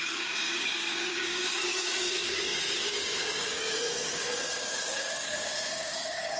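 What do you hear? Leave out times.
Water running from a tap into a container.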